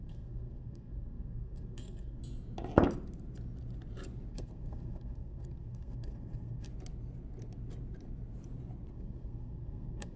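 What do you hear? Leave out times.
Scattered small metallic clicks and clinks from the metal key bars of a Monroe Model K mechanical calculator keyboard being fitted by hand and with needle-nose pliers.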